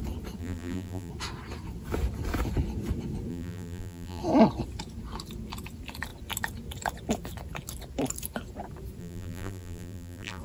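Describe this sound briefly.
A small spaniel scratching and pawing at blankets and fleece bedding to make a bed, a run of soft fabric rustles and little scrapes.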